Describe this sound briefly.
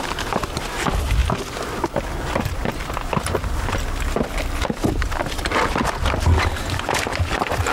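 Trail runners' footsteps on a rocky mountain path.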